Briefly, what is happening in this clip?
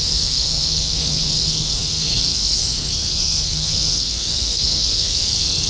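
A chorus of many cicadas buzzing together in one dense, unbroken, high-pitched drone.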